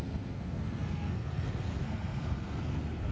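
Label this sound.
motorcycle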